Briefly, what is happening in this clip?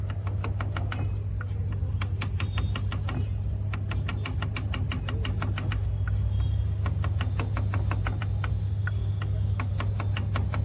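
Knife chopping onions fast on a chopping board.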